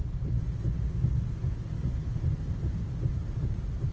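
Steady low rumble heard from inside a car's cabin as it drives slowly through heavy rain on a flooded street: engine and road noise mixed with the rain on the car.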